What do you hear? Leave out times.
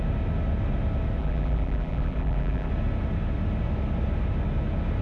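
Helicopter in steady flight: constant loud engine and rotor drone with a deep rumble and a few steady whining tones above it.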